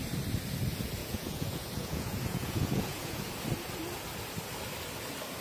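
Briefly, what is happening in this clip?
Waterfall rushing steadily, a loud, even roar of falling water.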